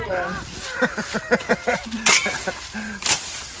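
People talking, with two sharp chops about a second apart in the second half: a machete striking cassava stems.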